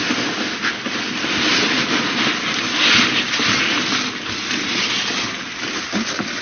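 Plastic bag and foam packing peanuts rustling and crinkling as hands dig an item out of a cardboard box, with a louder rustle about three seconds in.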